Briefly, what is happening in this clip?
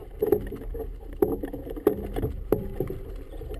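Choppy harbour water slapping and sloshing against a boat's hull, a muffled low wash broken by frequent irregular knocks.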